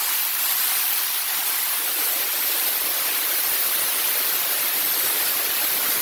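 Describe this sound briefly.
Steam car-wash wand spraying steam onto a car's paint and glass.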